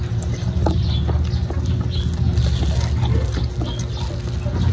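Small, scattered clicks and crinkles from fingers handling plastic-wrapped jackfruit bulbs, over a steady low hum.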